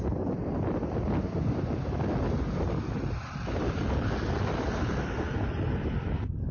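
Automated side-loader garbage truck driving past close by, its diesel engine and tyres loud and steady. The sound falls away sharply about six and a half seconds in.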